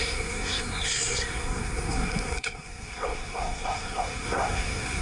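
A swimbait cast on a baitcasting rod and reel: a swish as the rod swings out, a hiss as line pays off the spool, then a sharp click about two and a half seconds in as the reel is engaged for the retrieve. A few short animal calls follow about a second later.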